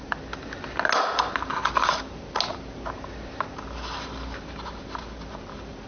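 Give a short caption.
Dial of an Itemizer, a 1950s handheld plastic adding machine, being spun by finger.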